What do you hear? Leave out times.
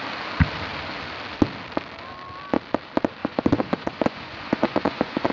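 Fireworks.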